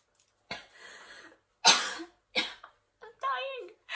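A woman coughing about three times, hand over her mouth, the loudest cough about two seconds in, followed near the end by a short voiced sound.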